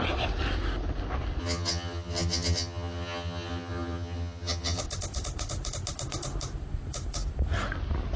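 Sharp plastic clicks from the push buttons of an Oxford heated-grips control switch. A few single clicks come first, then a fast even run of about twenty clicks in two seconds, then two more. There is a rustle of handling near the start and another near the end.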